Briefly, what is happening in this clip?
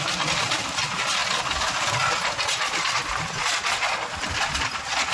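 Bullock cart moving along a dirt track: a steady, dense rattle and clatter from the cart's iron-rimmed spoked wheels and wooden frame.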